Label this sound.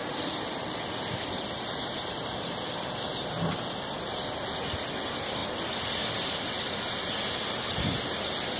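bird flock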